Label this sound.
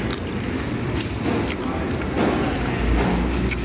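vehicle engine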